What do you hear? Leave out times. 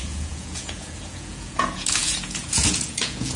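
Handling noises of a smartphone and USB charging cable being moved about on a wooden table: scattered sharp clicks and knocks.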